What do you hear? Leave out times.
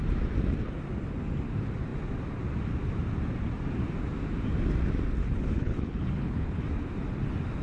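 Steady wind rushing over the helmet-mounted microphone while riding a Vespa GTS300 HPE scooter at road speed, with the scooter's single-cylinder engine and tyre noise underneath.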